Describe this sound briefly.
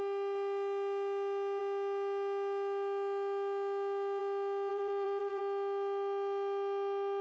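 Federal Signal STL-10 outdoor warning siren sounding the steady full-alert tone at one unchanging pitch.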